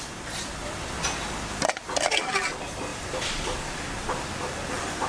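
A metal spoon scraping and clinking against a metal pot and an enamel plate as wet minced beef larb is scooped out and served, a few sharp clinks over a steady background hiss.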